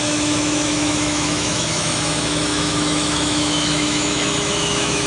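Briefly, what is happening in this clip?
Machinery of an oat roasting and flaking line running: electric motors and conveyors give a steady hum with one constant tone, under a broad even hiss.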